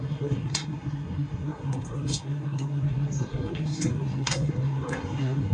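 Metal spoon clinking and scraping against a bowl a few times while someone chews a mouthful, over a steady low hum.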